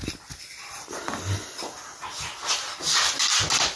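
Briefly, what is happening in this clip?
Dogs playing together on a sofa.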